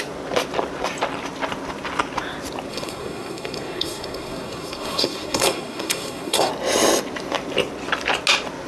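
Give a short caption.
Close-miked mukbang eating of braised kimchi with pork back ribs: chewing and biting with frequent small clicks and snaps.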